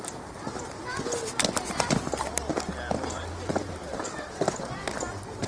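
Footsteps on stone paving, a run of sharp irregular clicks, with indistinct voices of people in the background.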